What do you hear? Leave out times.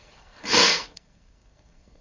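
A woman sniffling after crying: a few short breaths and sniffs through the nose.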